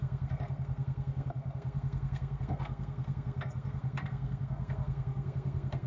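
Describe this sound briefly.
Polaris RZR side-by-side engine idling with an even, rapid pulse.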